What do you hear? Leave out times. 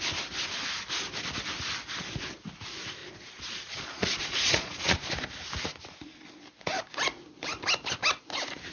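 Gloved hands rubbing and brushing over clothing in a body pat-down.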